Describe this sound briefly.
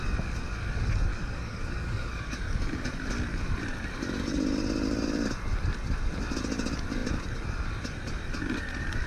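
Dirt bike engine running under load on a rough trail, heard from the bike itself, rising and falling with the throttle, with rattling and clatter from the bike over the bumps.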